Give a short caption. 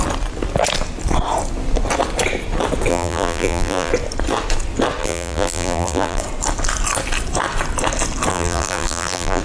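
Close-miked mouth sounds of a person biting into and chewing soft pan-fried meat-filled buns: a dense, steady run of short clicks.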